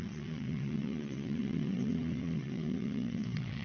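Steady low rumble of motor traffic, with a faint low hum running through it and no sudden sounds.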